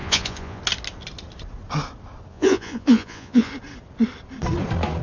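Footsteps: a steady series of short scuffing clicks with little creaks, about two a second, over a quiet background. A low rumble comes in near the end.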